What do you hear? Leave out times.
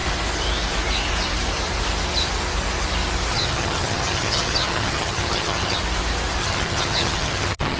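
Steady outdoor background hiss with small birds chirping over and over in the background.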